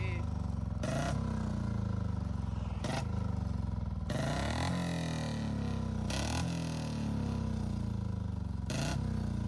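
Royal Enfield Bullet 350 BS6 single-cylinder engine idling and blipped on the throttle a few times, with about seven sharp cracks every couple of seconds as a pop ('pataka') switch wired in to make the exhaust bang is tried out.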